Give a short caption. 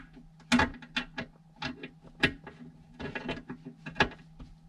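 A 3/8-inch drive ratchet clicking as it drives a self-tapping bolt, in separate, irregular clicks.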